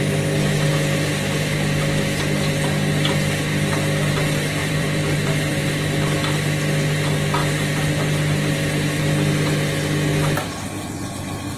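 Candy Grand'O Vita front-loading washing machine draining with its drum turning: a steady motor hum over sloshing water. The hum cuts off suddenly about ten and a half seconds in as the drum stops, leaving a quieter watery noise.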